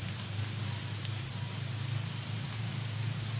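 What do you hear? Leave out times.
Steady insect chorus, a fast-pulsing high trill that never lets up, over a low steady hum.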